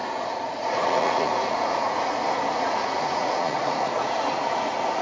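Stir-frying in a wok over a roaring gas burner: a steady rushing hiss that grows louder about a second in.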